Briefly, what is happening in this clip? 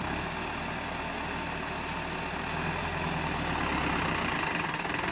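Massey Ferguson 385 tractor's diesel engine driving a wheat thresher through its PTO shaft.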